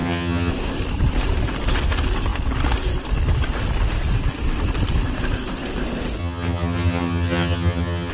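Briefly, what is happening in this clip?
Mountain bike rolling fast over dirt, roots and rock slabs: continuous tyre and trail noise with the bike rattling and knocking over the bumps, under a low rumble.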